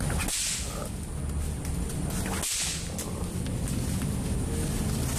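A lash swung through the air twice, about two seconds apart: each time a quick swish ends in a sharp whip-like crack. A steady low rumble runs underneath.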